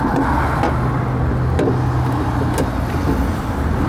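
Steady drone of a running engine, with a few light clicks and taps from hands working among plastic parts in an engine bay.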